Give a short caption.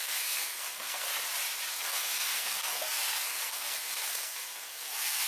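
Shiny PVC skirt rustling and swishing as the wearer moves and turns, a hissing noise that swells and fades, with a few faint clicks.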